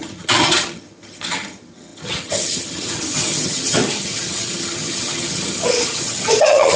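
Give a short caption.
Toddlers' short squeals and laughs.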